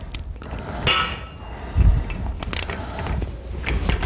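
Metal clinks and tool scrapes as a nylock nut is tightened onto a steel spade bolt on a clay-target trap. There is a short rasping scrape about a second in and a dull thump about two seconds in.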